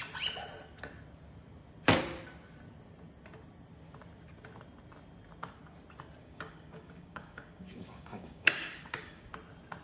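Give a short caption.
Irregular clacks, knocks and clinks of metal and plastic parts being handled and fitted on the stainless-steel turntable of a Tosei SS21 semi-automatic shumai machine, some in quick clusters and a few much sharper.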